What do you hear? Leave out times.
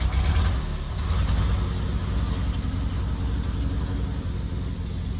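Petrol-engined Robur truck's engine running as the truck drives slowly.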